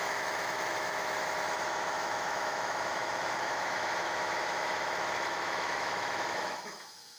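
Power ratchet running steadily, driving bolts down into the cylinder head of an engine under rebuild. It cuts off about six and a half seconds in.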